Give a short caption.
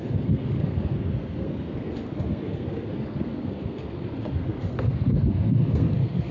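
Wind on the microphone on an open beach: a steady low rumble that swells in gusts.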